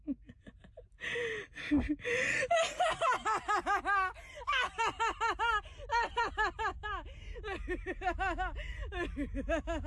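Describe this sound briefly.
A woman's voice doing a maniacal villain laugh: soft quick chuckles.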